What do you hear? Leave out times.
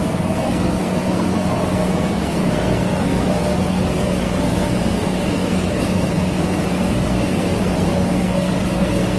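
Steady low hum over a constant hiss, with a faint tone slowly falling in pitch.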